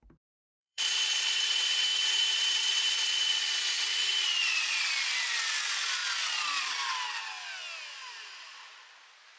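Handheld corded electric saw switched on: its motor whine starts suddenly and holds one steady pitch for about three and a half seconds. Then it is let go, and the pitch falls and fades over several seconds as the motor winds down.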